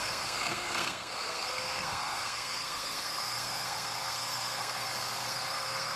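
Festool Domino joiner running steadily as it cuts mortises in walnut boards, its high whine dipping briefly under load about half a second in.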